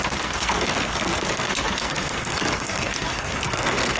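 Small ice pellets mixed with rain falling on a car's hood, a steady hiss of many small sharp ticks.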